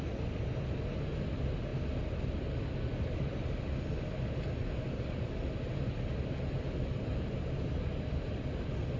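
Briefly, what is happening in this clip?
Steady low rushing noise inside the flight deck of an Airbus A320 on final approach: airflow and engine noise at constant level.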